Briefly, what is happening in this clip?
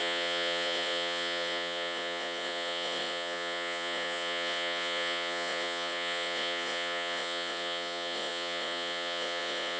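Steam escaping from the LNER V2 steam locomotive Green Arrow: a loud, steady, unbroken hiss with no chuffing beat.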